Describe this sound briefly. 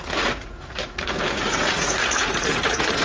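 Thawed shredded hash browns poured from a plastic bag into a stainless steel bowl: the bag crinkles and the potato shreds slide out.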